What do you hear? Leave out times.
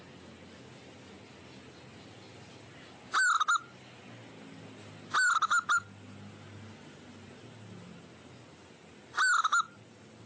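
Zebra dove (perkutut) cooing.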